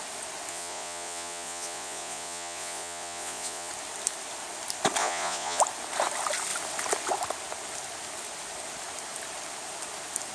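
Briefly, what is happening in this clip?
Steady rain falling on a calm river surface and wet bank, an even hiss. Three brief spells of louder, sharper clicks and taps stand out.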